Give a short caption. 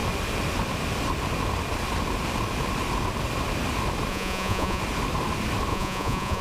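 Radio-controlled model airplane in flight, heard from its onboard camera: a steady rush of wind over the camera with a constant motor whine underneath.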